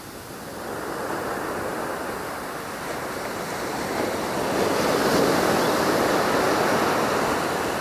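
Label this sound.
ocean surf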